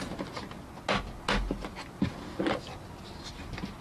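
Snap latches of a clear plastic carrying case clicking open, two sharp clicks about half a second apart, followed by two fainter clicks as the lid is opened.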